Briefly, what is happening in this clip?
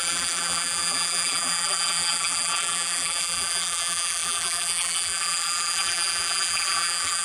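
Handheld electric rotary polisher running steadily with a high, even whine while its pad buffs a truck's painted door. The buffer is kept at a low speed of about 1000 rpm, with no compound.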